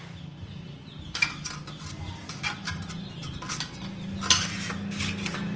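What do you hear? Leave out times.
Aluminium L-profile strips clinking, knocking and scraping against a tile floor as they are handled and laid out.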